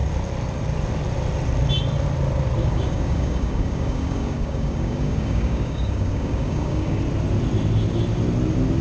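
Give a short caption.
Motorcycle engine running at low speed in city traffic, with road noise.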